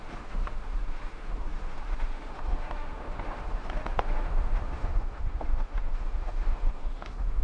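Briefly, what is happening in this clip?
Vehicle driving along a gravel dirt road: a steady low rumble from the road, with the constant crunch and ticking of gravel under the tyres.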